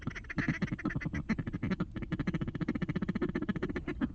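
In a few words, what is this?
duck call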